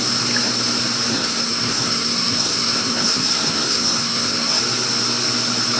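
Bathroom sink faucet running steadily, a stream of water pouring into the basin.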